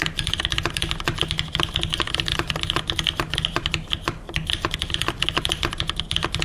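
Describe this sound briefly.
Fast, continuous typing on a custom mechanical keyboard: lubed Cherry retooled MX Black linear switches with 55 g springs on an O-ring gasket-mounted aluminium plate in an aluminium Kaze case, with CRP keycaps.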